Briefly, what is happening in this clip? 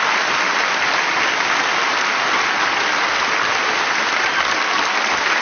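A large audience applauding steadily, with a few scattered whistles.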